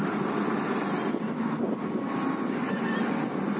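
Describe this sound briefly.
Heavy diesel engines running steadily.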